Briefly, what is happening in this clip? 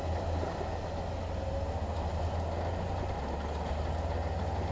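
Heavy diesel earthmoving machinery running steadily under load, a low engine drone with a rougher rumble above it that wavers slightly but never stops.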